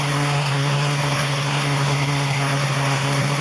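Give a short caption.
Octocopter's electric motors and propellers droning steadily, heard from on board, the pitch drifting slightly as the throttle changes.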